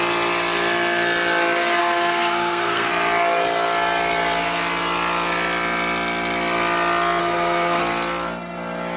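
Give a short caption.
Large wood jointer (surface planer) cutting an old wooden beam that is pushed across it by hand: a steady motor hum and whine under the rasping hiss of the cutterhead taking off shavings.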